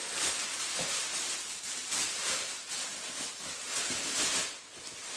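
White tissue paper crinkling and rustling as it is pulled and handled in a shoe box, the crackle coming in uneven surges.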